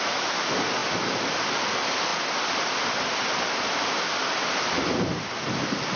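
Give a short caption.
Heavy rain pouring down, a loud, steady hiss.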